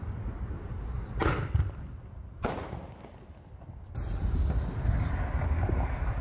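Consumer fireworks going off: two sharp bangs about a second apart, then from about halfway through a steady crackling hiss with scattered small pops.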